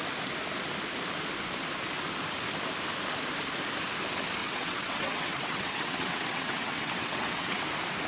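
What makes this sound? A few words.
waterfall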